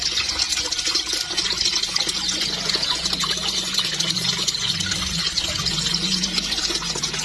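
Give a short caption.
Steady splashing of water: a stream pouring into a koi pond while koi thrash at the surface taking food pellets.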